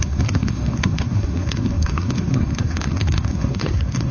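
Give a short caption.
Wood fire in a fireplace crackling: irregular sharp pops and snaps over a steady low rumble.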